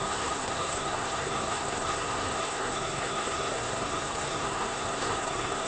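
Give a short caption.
Slide projector running: a steady motor and fan hum with a high hiss.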